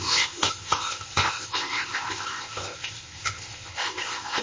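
Sliced shallots, garlic and ginger sizzling in hot oil in a wok, a metal spatula stirring them with repeated clicks and scrapes against the pan.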